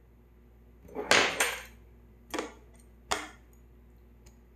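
Thin metal lid of a ramen pot lifted off and knocking against the pot: a click, then a louder clatter about a second in, followed by two sharp metal clinks.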